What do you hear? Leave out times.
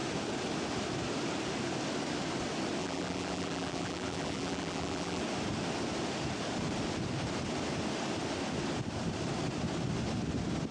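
Steady rushing of water in open water-treatment basins, with wind buffeting the microphone.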